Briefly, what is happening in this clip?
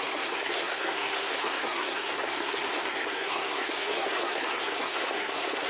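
Small forest brook babbling steadily, with a few faint clicks scattered through it.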